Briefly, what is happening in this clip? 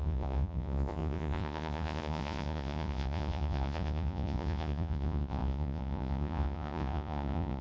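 Steam-hauled passenger train passing: the coaches rumble by on the rails with a run of fast, even beats, and the steam locomotive works ahead as it draws away.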